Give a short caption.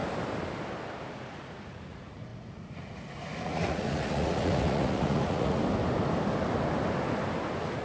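Ocean surf breaking and washing up on a sandy beach, swelling and fading in waves.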